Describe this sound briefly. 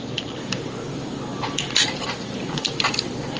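Black toy cap revolver being cocked and snapped.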